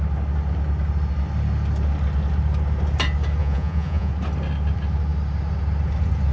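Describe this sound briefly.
Off-road 4x4's engine running steadily at low revs on a trail run.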